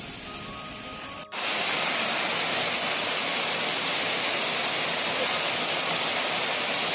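Waterfall pouring over rocks into a stream pool: a steady rush of falling water and splashing. About a second in, the sound drops out for an instant and comes back louder.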